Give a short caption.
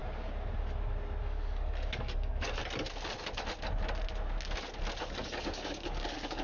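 Heavy steel recovery chain clanking and rattling as it is pulled out of a tow truck's chain compartment and handled.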